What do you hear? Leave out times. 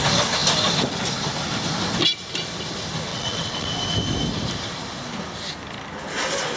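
GWR 57xx pannier tank steam locomotive and its train passing.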